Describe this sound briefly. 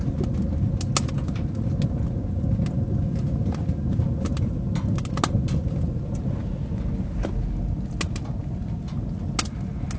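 Small wood-burning tent stove with a fire going: a steady low rumble with sharp, irregular crackles and pops from the burning wood.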